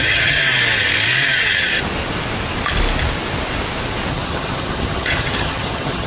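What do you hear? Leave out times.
Stihl chainsaw running faintly.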